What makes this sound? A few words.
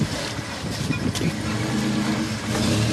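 SUV engine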